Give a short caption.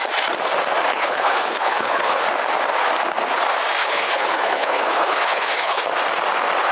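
Paintball markers firing rapidly and without pause, a dense stream of sharp shots.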